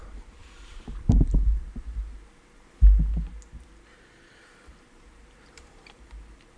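Handling noise at a computer desk: two dull low thumps, about one and a half seconds in and again about three seconds in, then scattered light clicks like keys and a mouse being pressed.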